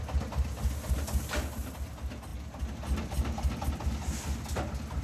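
Single-cylinder diesel engine of a công nông three-wheeled dump truck chugging in a fast, even beat as the truck works through mud, with a couple of short clanks.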